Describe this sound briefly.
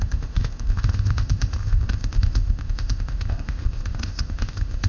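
Typing on the Samsung Galaxy Chromebook's laptop keyboard.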